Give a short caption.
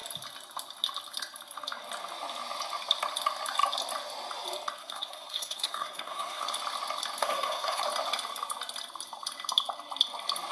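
Coffee machine running.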